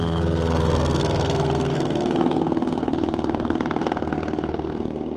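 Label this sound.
aircraft engine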